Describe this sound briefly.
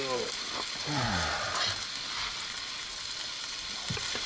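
Food sizzling steadily in a frying pan on a camp stove.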